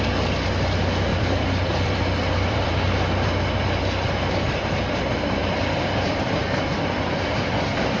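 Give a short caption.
A KiwiRail train approaching and passing.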